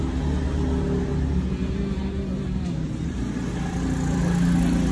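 Road traffic: a steady low hum of vehicle engines, with an engine swelling a little louder about three and a half to four and a half seconds in.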